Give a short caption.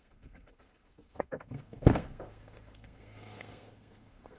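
Footsteps going down a staircase with camera handling noise and light knocks.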